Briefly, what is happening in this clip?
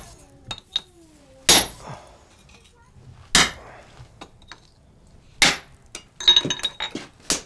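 Blacksmith's hand hammer striking hot iron on an anvil: a few widely spaced blows.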